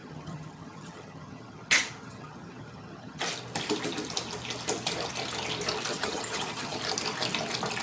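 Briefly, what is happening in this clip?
Tap water poured from a plastic gallon jug into a plastic cloner reservoir, glugging and splashing.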